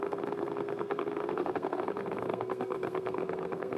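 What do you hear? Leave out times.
A race snowmobile engine holds a steady fast idle while the sled is staged at the drag start line. Its pitch dips and recovers slightly a few times.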